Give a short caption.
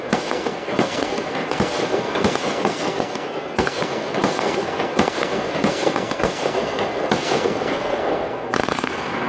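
A Winda 'Man Cave' 36-shot, 500-gram consumer fireworks cake firing.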